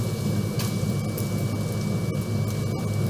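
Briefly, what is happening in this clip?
Bacon strips frying in a nonstick pan: a steady sizzle with scattered sharp pops of spitting fat.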